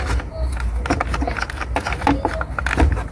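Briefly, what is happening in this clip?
Scattered light clicks and taps of hard plastic as the steering column control module of a Skoda Octavia mk2 is handled and eased down off its clips.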